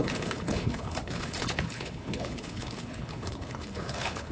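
Audience rustling and shifting in their seats: scattered small clicks and crinkles over a low murmur of faint voices.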